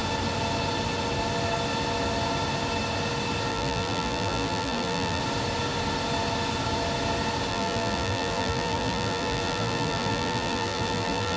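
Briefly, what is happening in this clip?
A corrugator production line running at speed: a steady industrial drone with several constant whining tones over it, unchanging throughout.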